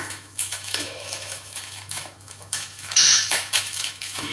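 Parcel packaging being handled and opened by hand: scattered small clicks and rustles, with a louder crinkling rip about three seconds in.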